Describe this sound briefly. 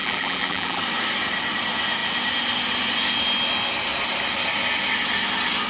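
Steady whir of woodworking machinery running.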